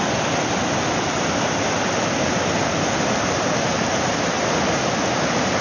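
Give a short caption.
River water rushing over a low, wide rock-ledge waterfall and through the rapids below it.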